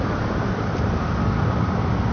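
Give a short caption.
Steady road traffic noise from a highway bridge close by.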